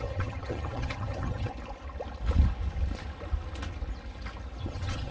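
Shallow stream water running over a cobbled ford: a steady trickling, with faint footstep clicks on wooden footbridge boards.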